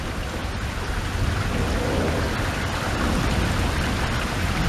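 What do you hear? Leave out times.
Rain falling steadily in a thunderstorm.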